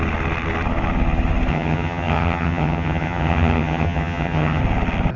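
Military helicopter hovering low, its rotor and turbine running steadily with a fast, even blade chop; the sound cuts off suddenly near the end.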